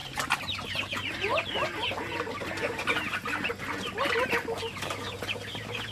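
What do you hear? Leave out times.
A flock of chickens calling: many short, high calls overlapping without pause, with scattered sharp clicks among them.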